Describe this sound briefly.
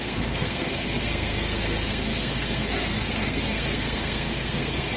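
Car engine running at low speed with steady road and cabin noise, heard from inside the car as it creeps along in slow traffic.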